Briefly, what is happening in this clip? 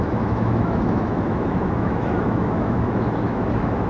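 Steady hum of a standing KRL Commuter Line electric train's rooftop air-conditioning and auxiliary equipment, running while the train waits at the platform with its doors open, with a few faint ticks over it.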